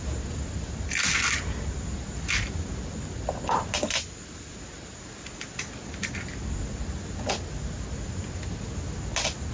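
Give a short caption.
Irregular small clicks and ticks of metal tweezers picking plastic Perler beads out of a plastic bead organizer and setting them onto a pegboard, a dozen or so spread over the time, a few louder and slightly longer than the rest.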